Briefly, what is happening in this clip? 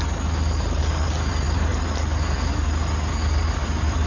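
Steady low rumble of road traffic, even throughout.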